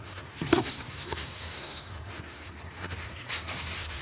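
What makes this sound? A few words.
rag wiping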